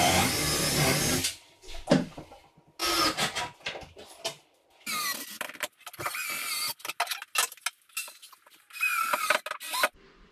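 Cordless drill driving screws to join two cabinets tightly together, in four bursts of a second or two, the motor's pitch falling in the first as the screw pulls tight.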